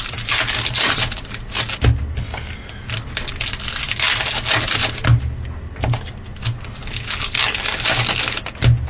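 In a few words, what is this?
card pack wrapper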